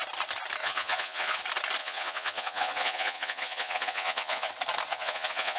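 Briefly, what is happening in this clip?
Small electric motor and plastic gear train of a crawling octopus toy overdriven at 10 V from a bench power supply, running as a loud, continuous rattling whir of dense clicking while its tentacles flail.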